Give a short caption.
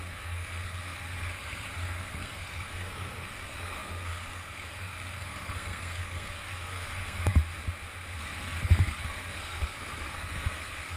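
Wind buffeting an action camera's microphone and skis hissing and scraping over packed snow on a downhill run.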